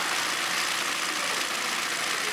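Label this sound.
sewing machine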